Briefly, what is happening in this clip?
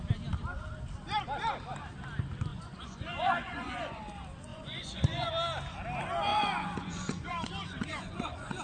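Men's voices shouting and calling out across an outdoor football pitch during play, over a low rumbling background.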